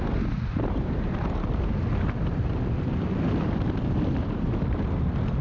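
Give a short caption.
A car driving on a road, with steady road and engine noise and heavy wind buffeting the microphone.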